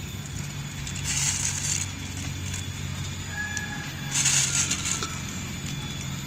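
Flower petals being scattered by hand, rustling in short bursts a few seconds apart, over a low steady hum.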